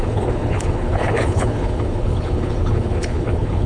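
Close-miked chewing of steamed squid with the mouth closed, with a few short wet mouth clicks about a second in and again after three seconds, over a steady low background hum.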